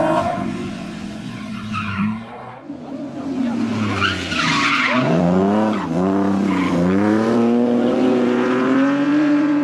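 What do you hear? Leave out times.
BMW 320i E30 rally car's straight-six engine revving hard, its pitch swinging up and down repeatedly as the car is drifted through tight bends, with tyres skidding. It comes as several separate passes, each broken off suddenly.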